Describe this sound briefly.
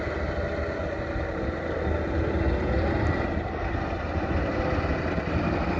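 John Deere 260E articulated dump truck driving, its diesel engine running steadily and growing louder as the truck draws closer.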